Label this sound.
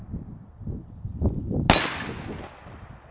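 steel gong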